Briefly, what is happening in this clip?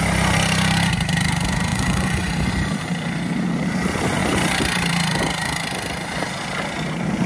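1988 Suzuki Quad Runner 250 ATV's single-cylinder four-stroke engine running as it is ridden across grass.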